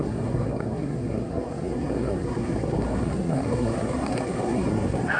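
Surf washing in the shallows, with wind buffeting the microphone as a steady rushing noise. Near the end comes a brief high-pitched voice exclamation.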